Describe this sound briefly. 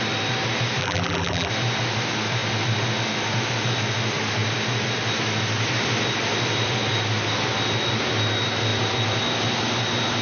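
Sugatec 50 cv two-stage continuous grain vacuum running steadily: the even, loud rush of its blower and electric motors, with a low hum and a thin high whine held constant throughout.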